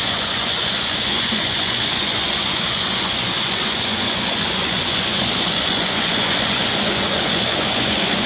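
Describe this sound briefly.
Creek water flowing and splashing steadily, a continuous rushing sound.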